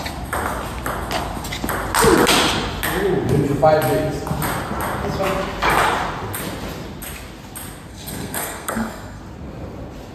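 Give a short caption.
Table tennis balls clicking against bats and the table in quick rallies, the hits coming in irregular runs.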